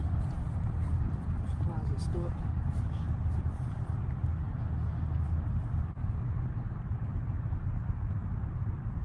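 Steady low outdoor rumble, with faint distant voices about two seconds in.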